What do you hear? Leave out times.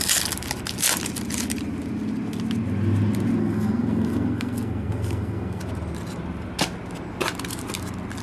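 Foil trading card packs being torn open and crinkled, in several bursts of crackling and tearing, with quieter stretches of cards being handled in between.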